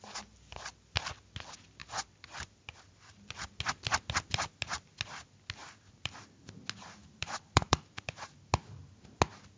Sound effects > Objects / House appliances
COMCell Cinematis RandomFoleyVol5 Peripherals Phone Browsing
Soft, intimate phone scrolling and taps with quiet, responsive touch textures. This is one of the several freebies from my Random Foley | Vol.5 | Peripherals | Freebie pack.
taps, browsing, intimate, subtle, touchscreen, peripheral, navigation, scrolling, phone, foley